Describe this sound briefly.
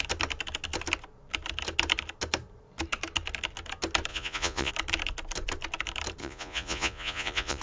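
Fast, continuous typing on a Logitech G613 wireless mechanical keyboard with Romer-G tactile switches.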